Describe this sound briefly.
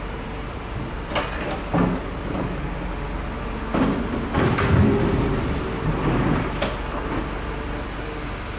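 Busy street ambience: vehicle engines running steadily, with a handful of short clunks and knocks.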